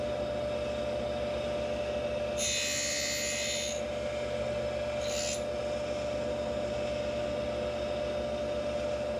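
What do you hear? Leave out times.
Tool post grinder running with a steady whine while its wheel grinds the teeth of a horizontal milling cutter.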